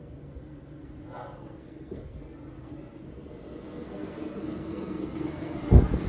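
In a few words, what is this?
blower fan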